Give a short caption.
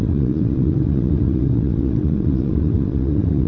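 Boeing 737-700 cabin noise in flight: its CFM56 engines and the airflow make a steady low rumble.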